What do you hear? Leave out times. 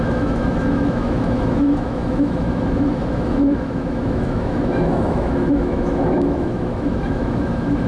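Inside a moving Metrolink commuter rail passenger car: steady running noise of the train at speed, with a constant hum and a few clicks from the wheels over the track.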